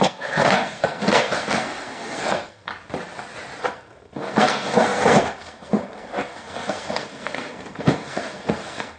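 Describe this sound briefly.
A cardboard shipping box being cut open with a knife and its flaps pulled about: short, irregular scrapes and rustles of blade and cardboard.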